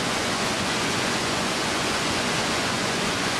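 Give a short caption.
Waterfall in spate after heavy rain, its water pouring over a rock cliff in a loud, steady rush.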